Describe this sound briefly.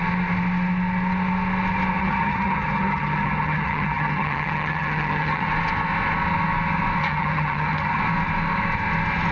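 Mazda MX-5 cup racer's four-cylinder engine heard from inside the open cockpit, running hard at high revs at racing speed.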